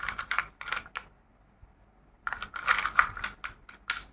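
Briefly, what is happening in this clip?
Fingers scraping and crunching through a plastic tub of crushed naphthalene crystals.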